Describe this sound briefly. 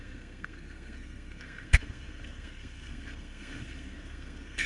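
Steady low rumble aboard a head boat at sea.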